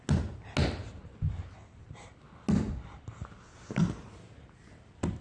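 A baby's bare hands slapping a hardwood floor as he crawls: about six sharp slaps at uneven intervals.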